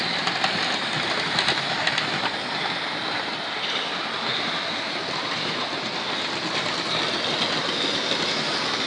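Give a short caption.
Several Hornby OO gauge model trains running around a layout: a steady whirr and rattle of small motors and wheels on the rails, with a few faint clicks over the track.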